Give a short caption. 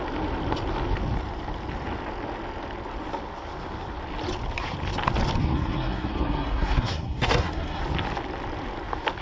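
Mountain bike riding over a dirt trail: steady wind buffeting the action-camera microphone and tyre noise, with sharp rattles and knocks from the bike over bumps.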